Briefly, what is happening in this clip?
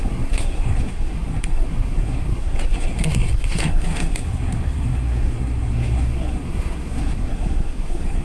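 Interior of a moving KMB bus at highway speed: a steady low engine and road rumble with an engine drone that shifts in pitch a few times.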